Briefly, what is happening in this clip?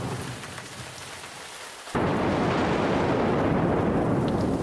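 Thunderstorm: steady heavy rain with loud thunder peals breaking again and again.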